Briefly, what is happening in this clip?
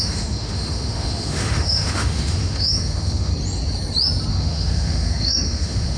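Insects trilling steadily in a high even drone.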